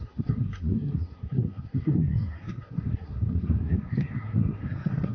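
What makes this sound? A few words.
wind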